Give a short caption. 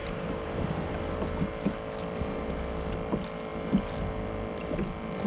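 A steady mechanical hum with low rumble and water noise, heard from a kayak on the water, with scattered light knocks.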